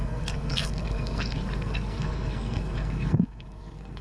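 Steady low rumble inside a car, with small scattered clicks from handling a styrofoam food box and plastic bag. About three seconds in there is a single sharp thump, after which the rumble drops away abruptly.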